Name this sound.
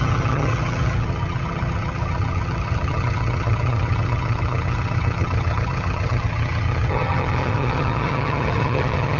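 diesel engine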